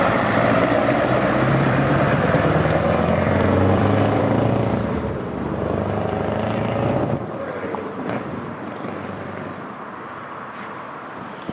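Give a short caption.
Scania 144 V8 truck accelerating past.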